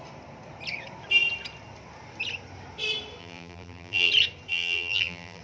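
Pet budgerigars chirping: a string of short, separate chirps and harsher chattering calls, about six of them spread over a few seconds.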